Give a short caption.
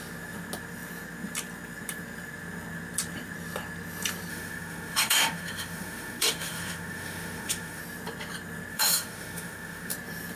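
Spoon and fork clinking and scraping on a dinner plate while eating, with about half a dozen sharp clinks spread through, over a steady background hum.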